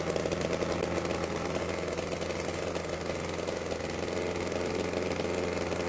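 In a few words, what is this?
helicopter engine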